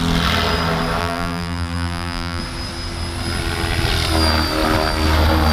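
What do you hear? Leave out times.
Electric RC helicopter (Gaui X6 with a Scorpion HKIII-4035 500kv brushless motor on 12S and 550mm main blades) in flight, its main rotor whirring over the motor and gear whine.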